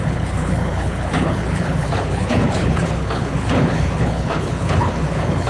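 Tractor engine running steadily at the baler's PTO, with irregular sharp mechanical knocks and clatters on top, about one every half second to a second.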